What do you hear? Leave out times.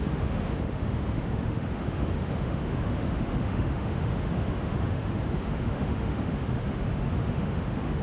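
Steady rush of wind over a camera mounted outside on the tail of a Piper Tomahawk in cruise flight, a loud even noise that masks any engine sound.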